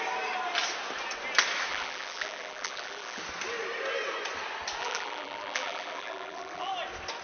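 Ice hockey rink sound of live play: a handful of sharp clacks and knocks from sticks, puck and boards over a steady rink hum, with faint voices of players and spectators.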